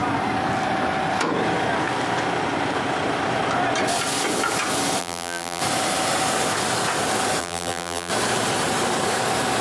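Engine running steadily with a constant whine over it, and a few sharp knocks.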